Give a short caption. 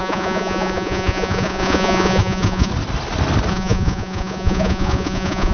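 Helicopter rotor and engine running steadily, with a faint high whine over the low rotor noise.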